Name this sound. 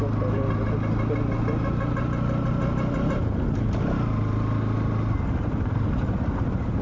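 vehicle engine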